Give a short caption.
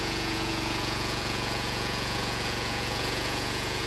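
Small air-cooled diesel engine, converted to run on woodgas at high compression, running steadily under about 3 kW of load.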